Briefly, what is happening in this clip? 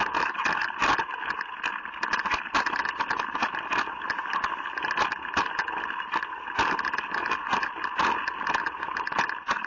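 E-mountain bike rolling fast down a dirt forest trail: a steady rushing rattle with frequent knocks and clatters from bumps in the trail.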